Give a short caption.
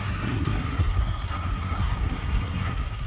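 Royal Enfield Himalayan's single-cylinder engine running steadily as the motorcycle rides over a loose-stone dirt track, with the tyres crackling and stones clicking against the wheel.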